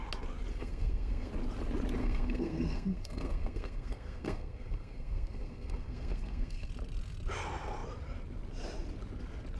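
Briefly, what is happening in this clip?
Niner Jet 9 RDO mountain bike ridden over dirt singletrack.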